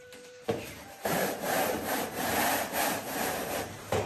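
Artificial Christmas tree's plastic branches scraping and rustling against the inside of a cardboard box as it is pulled out, in uneven rasping strokes. A sharp knock comes just before the scraping starts, and another near the end.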